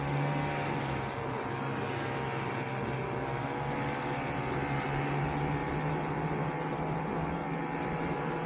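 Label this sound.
snowmobile engine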